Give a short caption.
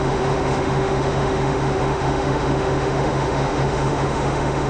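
Diesel engine of a 1998 Mack RD688S roll-off truck running steadily while the hydraulic hoist lowers the rails.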